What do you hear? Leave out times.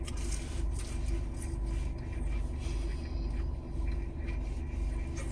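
Steady low rumble of a car driving, heard from inside the cabin, with a few faint rustles.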